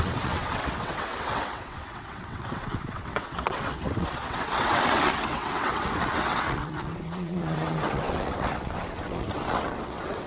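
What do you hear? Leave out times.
Skis hissing and scraping over packed snow during a downhill run, swelling and fading with the turns, with wind buffeting the microphone.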